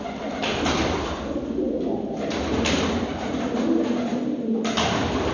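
Fancy pigeons cooing, a low throaty cooing.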